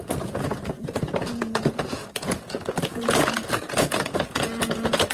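A cardboard toy box being handled and pried open: rustling and scraping of the card with a run of quick taps and knocks, the loudest knocks about three and four seconds in.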